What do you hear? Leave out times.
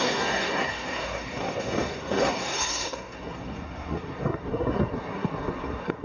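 Covered hopper cars of a freight train rolling past with their wheels squealing on the rails, high steady squeal tones over the rumble.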